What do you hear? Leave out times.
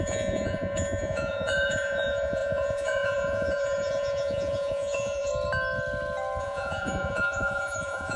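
Wind chimes ringing: many sustained, overlapping tones struck at irregular moments and fading slowly, over a low, gusty rumble.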